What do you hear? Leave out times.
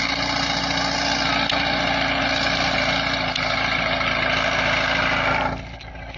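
Ford 6610 farm tractor's diesel engine running steadily as it pulls a disc plough through the soil.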